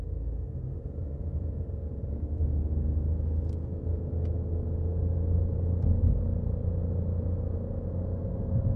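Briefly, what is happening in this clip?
Inside the cabin of a 10th-generation Honda Civic sedan as it accelerates: a steady low rumble of engine and road noise with a faint engine drone, growing louder as speed climbs.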